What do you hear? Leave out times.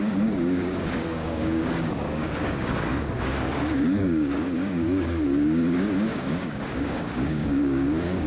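KTM 350 XC-F dirt bike engine under race load, its pitch rising and falling again and again as the throttle is opened and closed and gears change. It comes through a helmet-mounted camera with heavy wind and rush noise.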